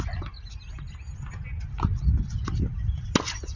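Tennis rackets striking the ball during a doubles rally: a few sharp pops, one right at the start and the loudest about three seconds in, over a steady low rumble.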